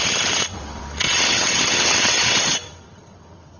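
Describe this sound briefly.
Cordless impact wrench with a 22 mm socket hammering a scooter's front CVT pulley nut tight: a brief burst.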